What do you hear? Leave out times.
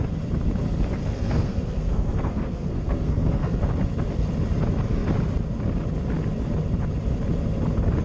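Wind rushing over a bicycle-mounted camera's microphone together with tyre noise on asphalt, heard throughout.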